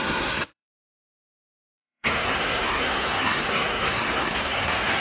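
Steady rushing of a waterfall pouring into a rock pool. It cuts out for about a second and a half a second into the sound, then comes back the same.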